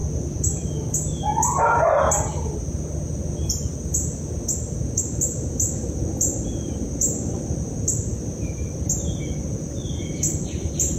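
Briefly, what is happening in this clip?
Birds calling outdoors.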